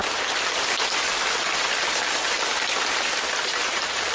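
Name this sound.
rain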